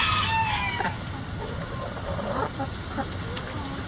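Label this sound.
rooster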